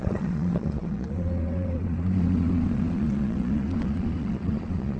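Pickup truck engine running at a steady low pitch while the truck drives slowly along a dirt trail, heard from inside the cab. The engine gets a little louder in the middle, and a brief wavering tone rises and falls about a second in.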